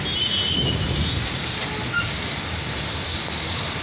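Road traffic noise: a steady rumble of vehicles, with a brief high squeal about half a second in.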